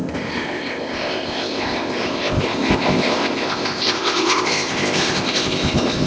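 Engines of several airplanes flying overhead, a steady rumble that slowly grows louder.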